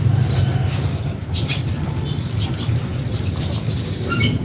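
A litter of puppies eating rice off the ground together: irregular wet smacking and chewing from several mouths at once. A brief high chirp is heard near the end.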